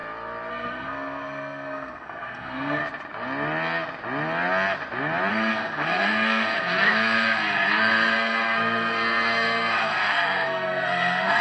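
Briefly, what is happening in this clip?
Yamaha C40 two-stroke outboard fitted with tuned expansion-chamber exhausts, running hard on a boat.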